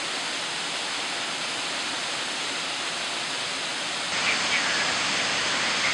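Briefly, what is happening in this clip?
Steady rushing of waterfalls and streams cascading over karst rock.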